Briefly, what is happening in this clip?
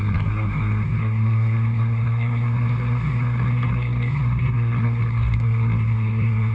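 Road vehicle's engine droning steadily under way, with a strong low hum whose pitch drops and rises again a few times as the engine speed changes.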